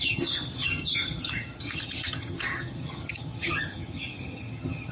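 Parakeets chirping faintly in short calls, with a few sharp clicks in the middle.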